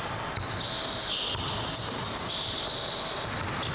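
Pickup basketball game in a large gym hall: a basketball bouncing on the hardwood court amid indistinct voices of players.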